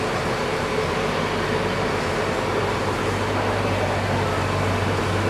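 1940 Chevrolet stake bed truck's engine running steadily with a constant low hum.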